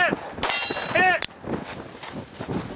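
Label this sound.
pistol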